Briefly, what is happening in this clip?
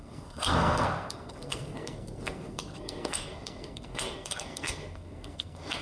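Hoof pick scraping and clicking against the steel shoe and sole of a horse's right hind hoof as it is picked out.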